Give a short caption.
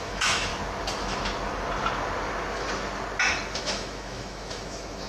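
Handling a plastic bottle of coolant: a few separate clicks and knocks as the cap is worked and the bottle is set down and picked up.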